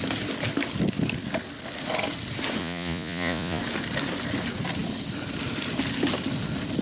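A 2000 Klein Attitude Race mountain bike rolling over a rough dirt and rock trail: tyres crunching on the ground, with frequent small clicks and rattles from the bike.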